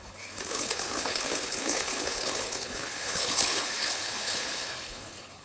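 Handheld electric mixer running, its beaters whisking a sugar, egg and oil mixture in a glass bowl. The sound eases off near the end.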